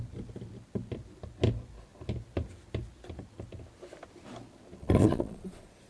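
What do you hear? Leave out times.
Knocks and thumps of an Autoterm Air 2D diesel heater being handled and set down onto its stainless steel mounting plate on a plywood van floor.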